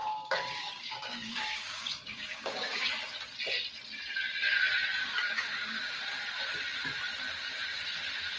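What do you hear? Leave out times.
Eggs frying in hot oil in a wok.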